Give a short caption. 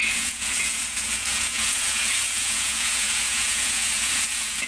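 Cabbage, greens and carrots sizzling in a hot oiled iron wok while a spatula stirs and tosses them. The spatula scrapes and clicks against the wok at irregular intervals.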